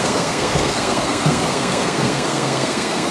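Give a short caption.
Steady rushing of an underground stream flowing and falling inside a cave, with a few light knocks.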